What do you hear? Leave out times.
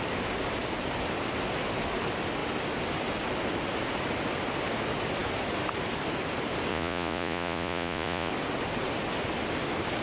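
River rapid rushing over boulders: a steady, even rush of whitewater with no break.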